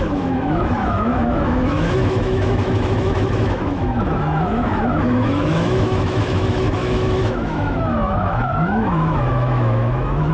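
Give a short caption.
Toyota Supra MK4's turbocharged 2JZ-GTE straight-six heard from inside the cabin.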